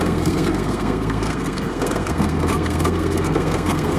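Off-road vehicle's engine running steadily at low speed, heard from inside the cab, with scattered knocks and rattles from the vehicle lurching over a muddy track.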